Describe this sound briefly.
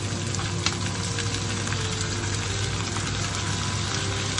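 Pork, green beans and eggplant slices frying in a pan, a steady sizzle.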